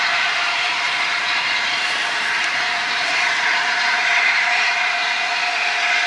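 Steam locomotive Tornado, a Peppercorn A1 Pacific, moving slowly towards the listener with a steady hissing noise that grows a little louder near the end.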